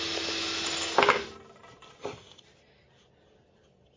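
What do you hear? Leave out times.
Table saw running and crosscutting MDF on a sled, with a steady motor hum under the cutting noise.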